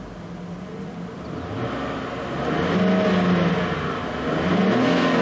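Chevrolet Epica's engine idling in the stationary car, then revved twice, to about 3,000 and then about 4,000 rpm, each rev rising and falling back toward idle; heard from inside the cabin.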